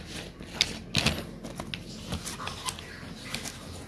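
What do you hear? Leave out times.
Small plastic toy vehicles and figures being handled and pushed about by hand.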